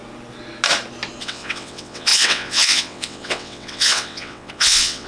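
AR-15 rifle being cleared: the action is worked and a chambered .223 cartridge is ejected, in a series of about five sharp metallic clicks and clacks, the loudest near the end.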